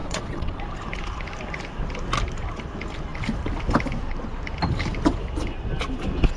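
Wind buffeting the microphone and water against a small boat's hull, with irregular sharp clicks and knocks from a spinning rod and reel being handled during a fight with a fish. A louder knock comes near the end.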